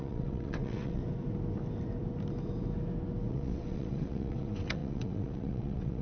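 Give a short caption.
Small metal clicks and clinks as a dial test indicator and its holder are handled and set against a steel part in a lathe chuck.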